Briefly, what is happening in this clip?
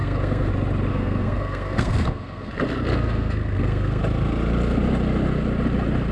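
Motorcycle engine running as the bike is ridden over a rough dirt road.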